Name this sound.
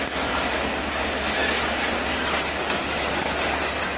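freight train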